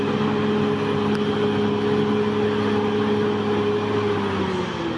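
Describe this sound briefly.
Caterpillar D6R XL crawler bulldozer's diesel engine running as the machine clears brush and felled trees.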